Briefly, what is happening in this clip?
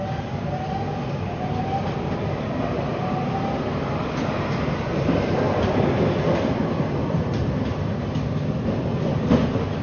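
Breda VLC tram heard from inside the passenger car.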